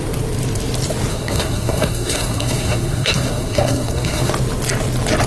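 A silicone spatula stirring thick pancake batter in a glass mixing bowl: faint wet squishing with light scrapes and small taps against the glass, one sharper tap a little past halfway, over a low steady hum.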